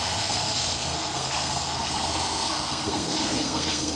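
Kitchen faucet running steadily into a sink, water splashing as something is rinsed under it.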